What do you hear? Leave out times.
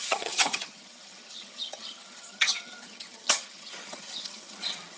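Scattered sharp clicks and taps of hands working with food and kitchenware, such as chestnut shells and a spoon against a small bowl, with faint bird chirps throughout.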